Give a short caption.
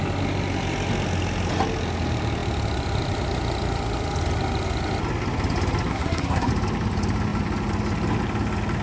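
Diesel engines running: a Case 770 backhoe loader.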